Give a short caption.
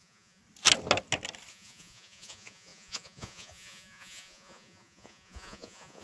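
Grain being scraped by hand and handled in a metal basin: scattered clinks and clatters.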